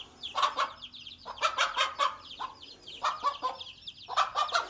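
Many chicks peeping in a dense run of high, falling chirps, with an adult hen clucking over them in repeated bursts about a second apart. These are the hen's calls as she guards her brood from a cobra.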